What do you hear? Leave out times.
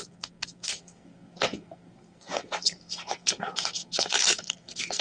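A roll-off goggle's film roll and plastic spindle being handled and fitted: scattered small plastic clicks.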